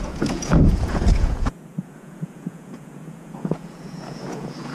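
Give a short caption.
Knocks, thumps and rustling from someone moving about and handling things at an open car door.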